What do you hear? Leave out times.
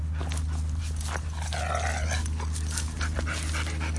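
Young Kangal dogs play-fighting: panting.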